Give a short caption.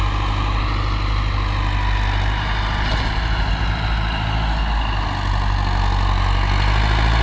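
Swaraj 843 XM tractor's three-cylinder diesel engine running under heavy load, hauling a trolley full of sand through deep sand.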